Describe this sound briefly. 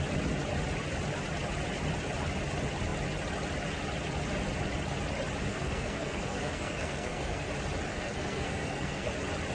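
Steady rushing noise with a low, even hum underneath, unchanging throughout, with no distinct events.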